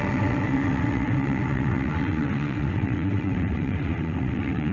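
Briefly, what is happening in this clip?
Jet engines of a Boeing 747-400 freighter as it rolls down the runway after landing.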